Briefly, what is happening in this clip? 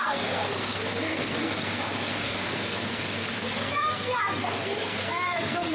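Heavy cloudburst rain pouring down onto a paved street: a steady, loud hiss of falling rain and splashing water.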